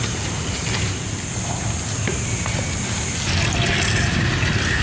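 Small wood fire burning under a clay pot, with a steady hiss and a few light crackles. About three and a half seconds in, a plastic packet rustles and crinkles in hands over the pot, loudest near four seconds.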